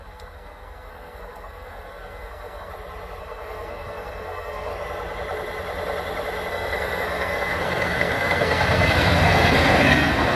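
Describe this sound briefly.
Passenger train approaching and passing close by on the rails.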